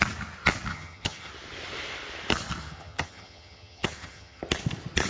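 Fireworks going off: about eight sharp bangs, unevenly spaced, with a hiss between them.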